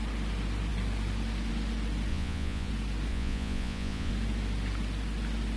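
Steady low electrical hum with a faint hiss: the background noise of the talk's recording in a pause between phrases, unchanging throughout.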